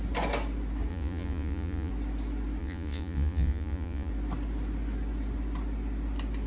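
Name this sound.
espresso machine pump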